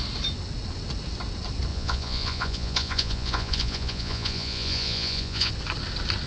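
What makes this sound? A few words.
screwdriver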